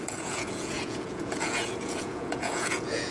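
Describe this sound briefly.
A spoon stirring thick soup in a camping pot, scraping around the pot with a few sharp clinks against its side.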